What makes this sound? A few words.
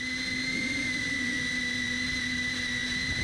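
drone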